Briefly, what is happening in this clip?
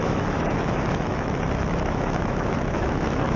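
Two-cylinder opposed engine of a Legal Eagle ultralight running steadily with its propeller, heard close up under heavy wind noise on the microphone.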